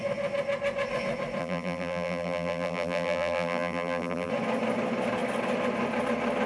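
A 29/64-inch drill bit cutting into a part spinning on a Sherline lathe at about 420 RPM, hand-fed from the tailstock: a loud, steady, pitched chatter, kind of noisy, that stops abruptly near the end.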